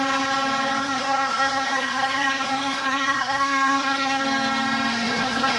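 Horns blown by a protesting crowd, making one loud, unbroken drone on a single steady pitch with many overtones.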